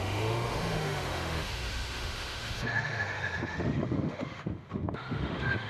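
Subaru's engine revving up and down as the car works over rough off-road ground. Sharp knocks and clunks come in the middle.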